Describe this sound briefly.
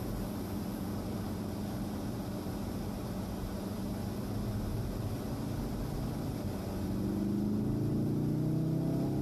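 Inside the cabin of a 2014 VW Golf VII R: its turbocharged 2.0-litre four-cylinder running at low speed over a steady hiss of rain and wet tyres.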